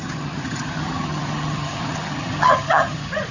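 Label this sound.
dog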